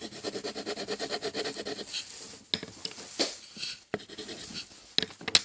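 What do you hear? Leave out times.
Coloured pencil scribbling on paper.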